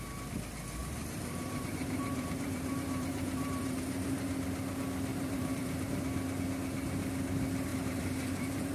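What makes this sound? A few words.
excavator engine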